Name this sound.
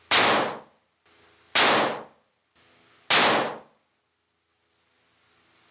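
rifle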